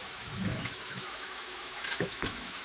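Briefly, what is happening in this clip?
Steady background hiss.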